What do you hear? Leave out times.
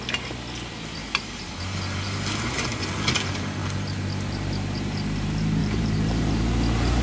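A motor vehicle passing.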